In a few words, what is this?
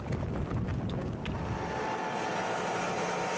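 tank engine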